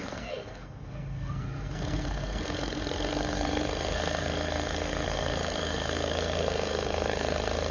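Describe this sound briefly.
Typical GC6158MD single-needle industrial servo sewing machine running at speed.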